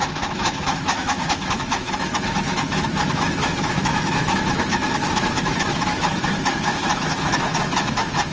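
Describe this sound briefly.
Several ride-on live steam locomotives chuffing together, their exhaust beats overlapping over a steady hiss of steam.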